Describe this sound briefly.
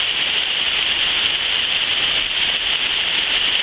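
Water pouring over a low dam and rushing through rocky rapids: a loud, steady rush.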